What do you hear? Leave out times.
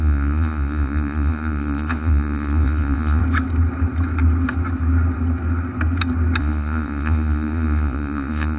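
Riding a bicycle along a brick-paved cycle path, heard from a camera on the bike: a steady low rumble with frequent light clicks and rattles as the bike jolts over the paving bricks.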